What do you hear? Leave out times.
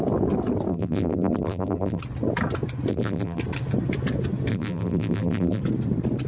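A motorcycle engine running at a steady speed with wind and road rush, over a fast, even ticking.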